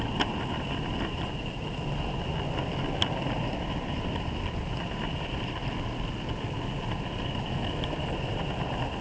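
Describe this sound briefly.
Model freight train running along the track, heard from a wagon in the train: a steady rolling, whirring running noise, with a sharp click now and then as the wheels cross rail joints and pointwork.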